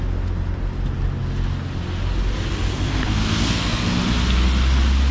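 A motor vehicle passing: a low engine rumble with a hiss that swells about halfway through and then eases off.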